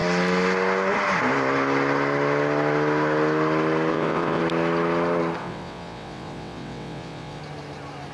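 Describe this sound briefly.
Two turbocharged 2.0-litre four-cylinder cars, a Ford Focus ST and a Honda Accord Sport 2.0T, on a drag run.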